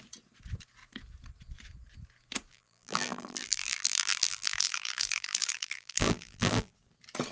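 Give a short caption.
Spray-painting work at a canvas.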